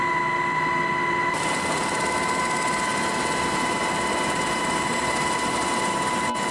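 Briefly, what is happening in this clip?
Military helicopter heard from inside the cabin in flight: steady turbine and rotor noise with a steady high whine.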